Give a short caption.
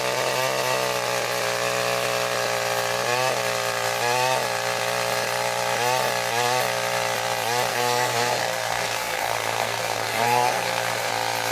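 Takyo TK-3P earth auger's two-stroke, single-cylinder engine running hard as the auger bores into hard, root-filled soil.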